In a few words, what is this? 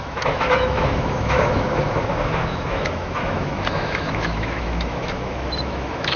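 tram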